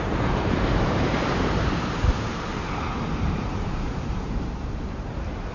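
Ocean surf washing steadily onto a shore, with wind rumbling on the microphone.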